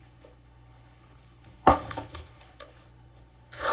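Stainless steel cooking pot clanking against metal: one sharp clank about one and a half seconds in, followed by a couple of lighter clicks. A short rustling noise near the end, over a low steady hum.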